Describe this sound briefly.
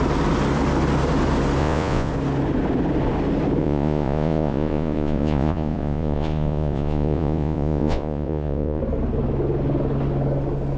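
Steady drone of a Menzi Muck M335 spider excavator's diesel engine heard from inside its cab, mixed with a helicopter hovering close overhead.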